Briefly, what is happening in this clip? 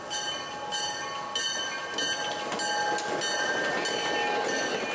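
EMD SW1200 switcher locomotive passing close by at low speed.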